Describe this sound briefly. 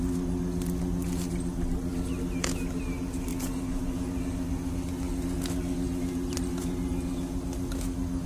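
Steady low motor hum, with scattered faint clicks over it.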